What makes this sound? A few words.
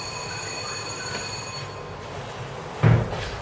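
footsteps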